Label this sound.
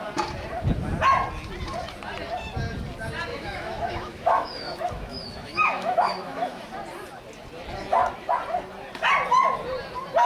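dog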